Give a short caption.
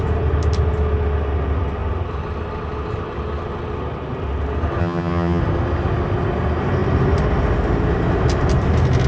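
Mercedes-Benz O560 Intouro bus's diesel engine heard from inside the passenger cabin while driving.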